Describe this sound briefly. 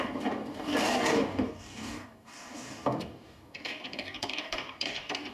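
Aluminium fence of a planer thicknesser being set onto the machine's metal tables and slid into place.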